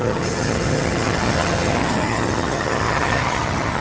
herne-unser fritz - recklinghauser/dorstener str.
recklinghauser/dorstener str.